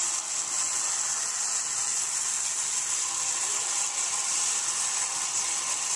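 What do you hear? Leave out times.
Jalebi batter frying in hot oil in a deep pan: a steady, high hissing sizzle as fresh swirls of batter are piped in.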